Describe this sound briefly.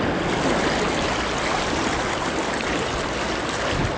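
River riffle: shallow fast water rushing steadily over stones.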